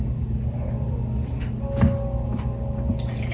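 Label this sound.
soda pouring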